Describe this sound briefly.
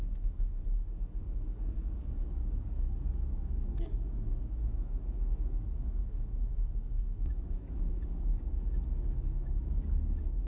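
Mitsubishi Pajero Sport's 2.5-litre four-cylinder common-rail turbodiesel running under way, heard from inside the cabin as a steady low rumble of engine and road noise.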